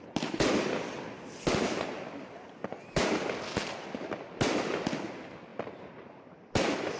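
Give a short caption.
Aerial firework shells bursting overhead.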